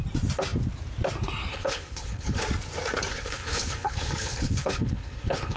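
Hands rubbing seasoning into a whole fish in a stainless steel pot, with sharp knocks at a steady pace of about one every two-thirds of a second that thin out in the middle.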